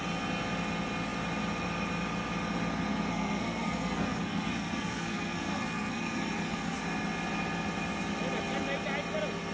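A 5 HP stoneless atta chakki (electric flour mill) running with a loud, steady machine hum made of several steady tones.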